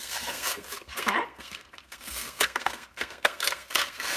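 Kraft paper packaging torn open and handled as glitter die-cut paper words are pulled out of it, a run of short rips, rustles and crinkles.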